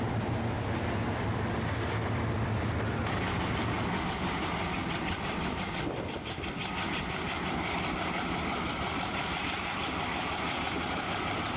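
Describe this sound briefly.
A long freight train of autorack cars rolls past with steel wheels clacking over rail joints.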